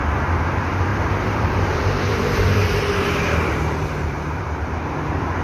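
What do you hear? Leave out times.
Road traffic on a city boulevard.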